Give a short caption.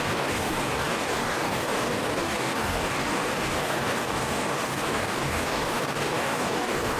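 Steady rushing, bubbling water noise from an aquarium's air-stone bubble curtain.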